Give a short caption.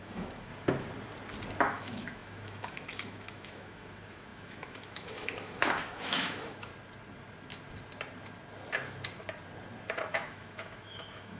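Light metallic clicks and clinks as an Enya 35 glow engine, its metal silencer and a small steel bolt are handled and fitted together by hand. The clicks are scattered.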